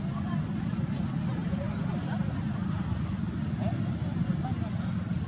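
A steady low rumble with faint, indistinct voices in the distance.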